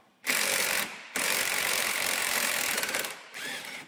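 Cordless impact driver hammering on the tie rod end nut of a golf cart's front steering, with an 18 mm socket from underneath while a 17 mm wrench holds the top: it loosens the nut to free the tie rod end from the spindle. A short burst about half a second in, then a longer run of about two seconds that winds down with a fading whine.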